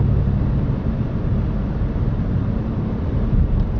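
A car moving on a wet road, heard from inside the cabin: a steady low engine hum under tyre and road noise.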